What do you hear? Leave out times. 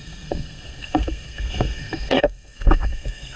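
Underwater camera audio: a low rush of moving water with scattered clicks and knocks as the speargun and its line are handled.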